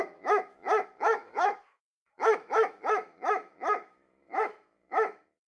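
A dog barking in quick, even barks, about three a second: a run of six, a short pause, then about seven more that slow toward the end.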